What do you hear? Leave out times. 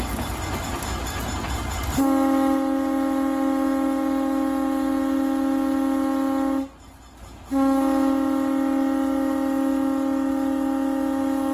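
Vulcan 65-ton diesel switcher's horn, a single steady pitch, blowing the grade-crossing signal: two long blasts, a short one and a final long one.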